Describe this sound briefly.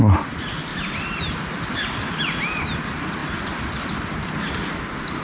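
Outdoor quiet with many birds chirping and calling.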